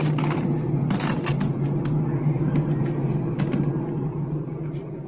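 Steady low hum of the two-door refrigerator running and cooling after its capillary tube and evaporator return line were replaced, with scattered clicks and knocks of plastic ice containers and bags being handled in the freezer. The hum fades near the end.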